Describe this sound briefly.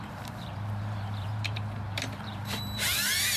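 DeWalt cordless drill/driver spinning in three runs, each rising in pitch as it speeds up and falling as it slows: a short run, a brief blip.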